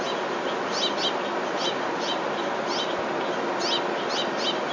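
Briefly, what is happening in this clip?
House finches chirping.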